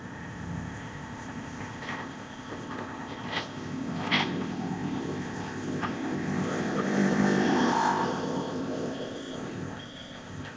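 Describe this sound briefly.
Diesel engines of road-works machinery running.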